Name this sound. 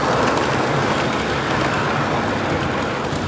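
model train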